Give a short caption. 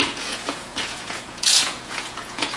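Hand-operated plunger food chopper pressed down again and again, chopping.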